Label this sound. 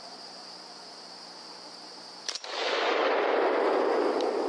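rifle shot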